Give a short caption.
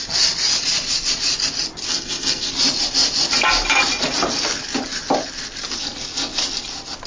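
A hand trowel scraping rapidly against a stone wall in long runs of quick strokes, with scattered knocks of stone in between.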